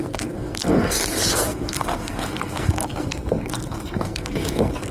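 Close-miked eating sounds: two people chewing mouthfuls of rice with egg masala and dal, and fingers mixing the food on steel plates. The sound is a run of many short wet clicks with a few brief louder mouth noises, the loudest about a second in.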